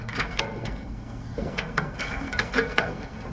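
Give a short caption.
Irregular light clicks and taps of hand-knotting on an upright rug loom: yarn being tied around the warp threads and cut with a small knife, over a low steady hum.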